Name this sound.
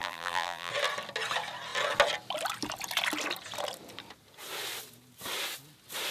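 pouring liquid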